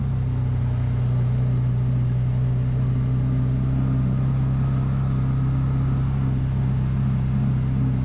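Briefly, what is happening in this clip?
Kawasaki Teryx 4 side-by-side's engine running steadily at low speed, heard from inside the open cab as a constant drone.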